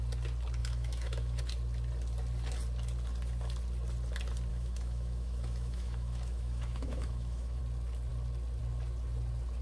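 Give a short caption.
Sliced onions and butter sizzling in a pot, with scattered crackles and pops over a steady low hum.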